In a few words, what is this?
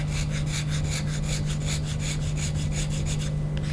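knife scraping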